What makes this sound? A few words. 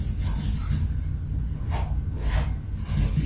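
marker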